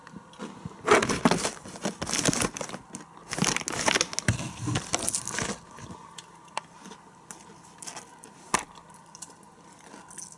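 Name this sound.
popcorn bag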